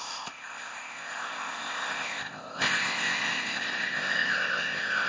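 Aerosol spray can hissing: a softer spray for about two and a half seconds, a brief break, then a louder, steady spray through the rest.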